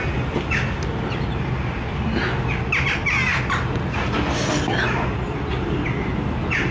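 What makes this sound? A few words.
birds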